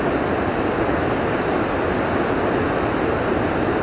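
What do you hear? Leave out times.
Steady rushing of river water spilling over a small waterfall and rocky cascade, an even, unchanging wash of noise.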